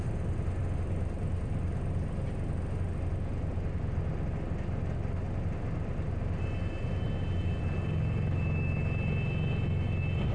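Single-deck bus running on the road, heard from inside the passenger cabin: a steady low drone of engine and drivetrain. A high thin whine joins for about four seconds past the middle.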